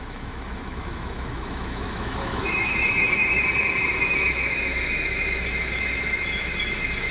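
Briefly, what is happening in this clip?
Abellio regional multiple-unit train rolling into the station.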